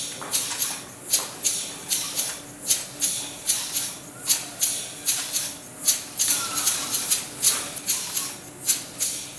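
LEGO pneumatic engine running on nitrogen gas boiled off from liquid nitrogen, venting a short hissing puff at each piston stroke, about two a second, as its plastic linkage legs clatter on the tile.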